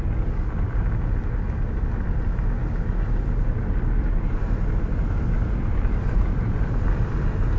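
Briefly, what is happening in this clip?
Steady low rumble of a car driving, engine and road noise blended into one even drone with no change in pitch.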